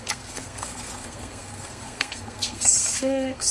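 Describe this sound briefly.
Sticker sheets and paper being handled: a few light clicks and a short rustle.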